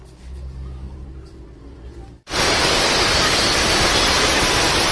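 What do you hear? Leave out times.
Handheld angle grinder grinding the stainless steel handrail: a loud, steady, hissing grind with brief dips and slides in pitch as the disc works the metal.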